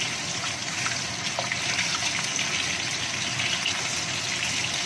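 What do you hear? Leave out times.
Salmon pieces frying in shallow oil in a non-stick wok: a steady sizzle with a few sharp clicks.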